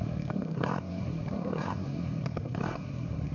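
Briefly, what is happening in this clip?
Yamaha WR125X's 125 cc single-cylinder four-stroke engine idling steadily.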